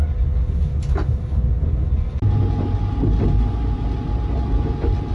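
Sunrise Express sleeper train running, heard inside the compartment as a steady low rumble with a few light knocks. The rumble drops out for an instant about halfway through.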